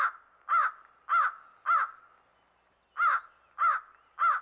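A crow cawing: four caws about half a second apart, a pause of over a second, then three more at the same pace.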